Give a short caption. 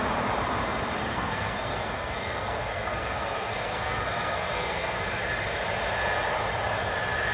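Twin jet engines of several F-15 fighters running at taxi power: a steady jet noise with a few faint high whining tones.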